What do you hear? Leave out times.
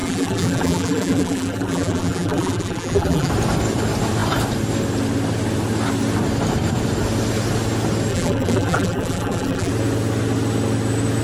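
Steady engine-like drone, much like a heavy diesel idling, with a faint high whine above it. It holds an even pitch and level throughout.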